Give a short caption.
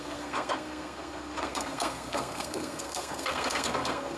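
Tigercat 234B knuckleboom log loader running steadily, its engine and hydraulics holding a drone with a few steady tones.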